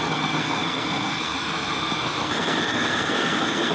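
Cordless drill running steadily, boring through a car's front grille at the light bar's mounting point; its whine shifts slightly and gets a little louder about two-thirds of the way through.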